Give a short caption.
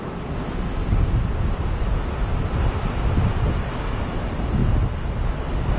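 City street traffic: a steady rumble of passing vehicles.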